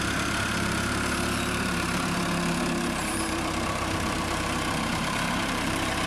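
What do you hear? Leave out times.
Sellick SD-80 rough-terrain forklift's engine running steadily as it carries a log, its pitch shifting a few times as the engine speed changes.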